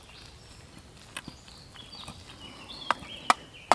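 A wooden spoon stirring noodles and greens in a metal mug, faint at first, then knocking against the mug's rim: five sharp knocks in quick succession over the last second and a half.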